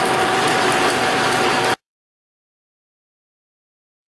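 Metal lathe turning down hex steel bar stock: the tool cuts with a steady whine and a fine crackle of chips. About two seconds in the sound cuts off suddenly to dead silence.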